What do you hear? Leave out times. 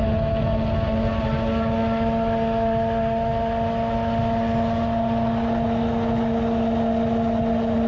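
Hand-held immersion blender mixing beaten eggs in a plastic jug.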